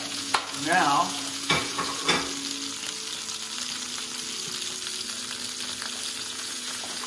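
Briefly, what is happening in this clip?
Food sizzling in a hot cast-iron skillet over a gas burner: a steady frying hiss.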